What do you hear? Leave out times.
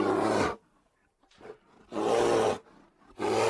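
Grizzly bear roaring over and over.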